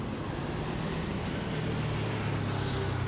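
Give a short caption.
City street traffic, cars passing steadily.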